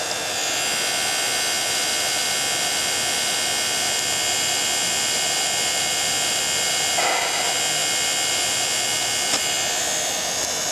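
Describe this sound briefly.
Small electric pump motor of a model tanker trailer running with a steady whine while unloading.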